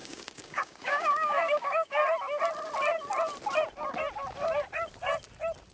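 A small pack of beagles baying on a rabbit's scent trail, their short, overlapping calls starting about half a second in and thinning out toward the end.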